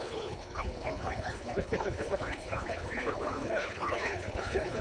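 Several men talking and calling out at once, overlapping and indistinct, with no single voice clear.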